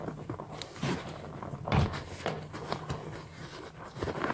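Hands working at a car's rear bench seat cushion: soft rustling and handling noises, with one sharp knock about one and a half seconds in and a smaller click just after.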